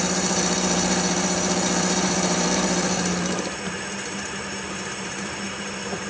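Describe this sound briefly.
Milling machine running with a steady motor hum.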